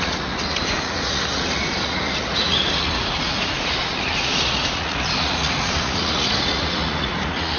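Steady background noise with a low rumble and a few faint clicks.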